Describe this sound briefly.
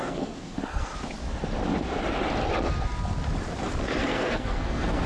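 Wind rushing over the microphone of a snowboarder's helmet or chest camera at speed, mixed with the board's edge scraping across packed snow.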